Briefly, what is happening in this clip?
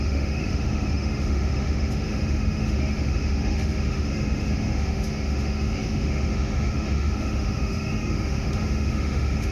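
Airliner cabin noise during the climb after takeoff: a steady drone of engines and rushing air with a few constant hums, heard from inside the cabin.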